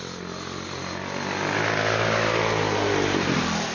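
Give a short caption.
A motor scooter rides up the lane and past.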